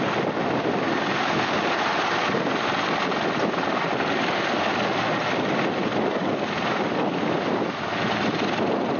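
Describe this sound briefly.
Twin-engine Bell 412 rescue helicopter running steadily while parked on the ground, its turbines and turning rotor making a continuous, even noise.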